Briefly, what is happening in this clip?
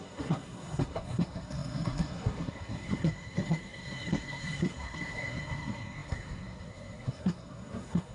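Southeastern Class 375 electric multiple unit running past along the platform: a steady clickety-clack of its wheels over rail joints.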